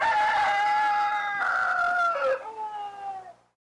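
A rooster crowing: one long cock-a-doodle-doo of about three and a half seconds, falling in pitch and fading at the end. It is dropped in as a wake-up signal that it is the next morning.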